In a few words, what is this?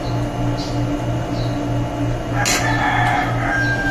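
rooster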